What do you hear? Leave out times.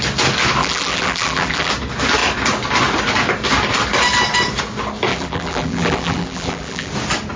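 Kraft paper and plastic bags rustling and crinkling as they are handled and opened.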